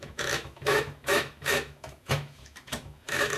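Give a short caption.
Rheinmetall manual portable typewriter.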